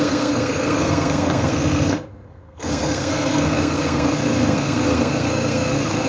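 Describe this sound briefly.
Cordless battery-powered reciprocating saw sawing through a wooden log, its motor and blade running steadily.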